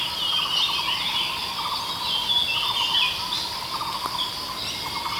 桃米里, Puli Township, Nantou County - Early morning
Bird sounds, Traffic Sound
Zoom H2n MS+XY
Puli Township, 水上巷